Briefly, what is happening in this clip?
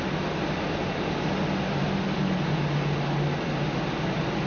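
Steady cabin noise of a vehicle on the move: road and engine noise heard from inside the car.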